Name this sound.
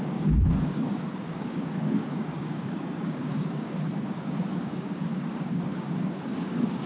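insect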